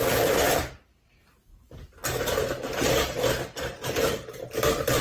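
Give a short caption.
Small die-cast toy cars clattering and rattling against each other in a plastic bowl as hands stir through them.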